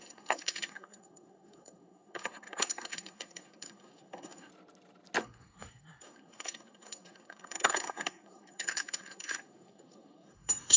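Socket ratchet clicking in short bursts as it is swung back and forth, undoing a NOx sensor that has cracked loose from the exhaust pipe. A sharper metallic clink with a brief ring near the end.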